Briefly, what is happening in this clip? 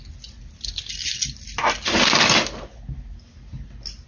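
Metal charms on beaded bracelets jangling and clinking as jewelry and tools are handled on a table, in short scattered clatters.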